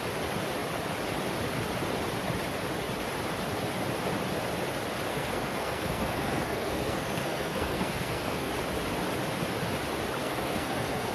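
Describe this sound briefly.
Shallow rocky stream rushing and splashing over boulders and stones in a steady, unbroken flow.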